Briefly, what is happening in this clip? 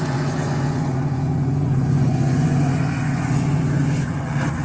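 T-72 tank's V12 diesel engine running loud and steady under load as the tank drives over soft ground, with clanking and crunching as it runs over and pushes a wrecked car body.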